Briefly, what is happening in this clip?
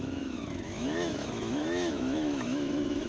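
Suzuki RM250 two-stroke dirt bike engine revving up and down over and over as the rider works the throttle, with scattered knocks from the bike over rough ground.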